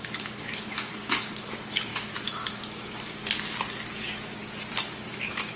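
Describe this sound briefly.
Close-mouthed chewing and biting of a Subway Philly cheesesteak sandwich: crunchy bites into the crusty bread edge and wet mouth clicks come at irregular moments.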